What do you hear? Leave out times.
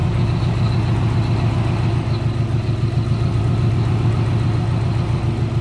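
2004 Subaru Impreza 2.0 L turbocharged flat-four engine idling steadily, heard with the hood open.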